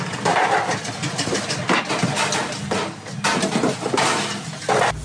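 Stainless steel steam-table pans clattering and knocking in a dish sink while water splashes, with two sharp metal clanks, one about two seconds in and one near the end.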